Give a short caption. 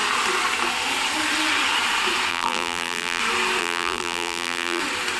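Whole prawns sizzling in hot oil in a wok as they are stirred and turned.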